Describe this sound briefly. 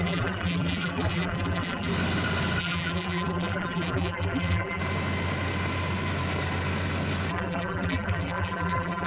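Diesel engine of a Dewulf Mega R3000 self-propelled potato harvester running steadily under load while lifting potatoes.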